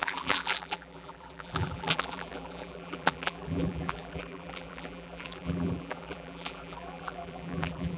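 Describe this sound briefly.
Close-up chewing and biting of crisp fried pizza rolls: sharp crunches and mouth clicks.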